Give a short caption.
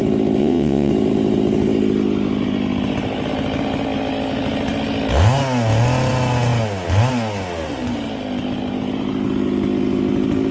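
Stihl 660 chainsaw's two-stroke engine idling steadily.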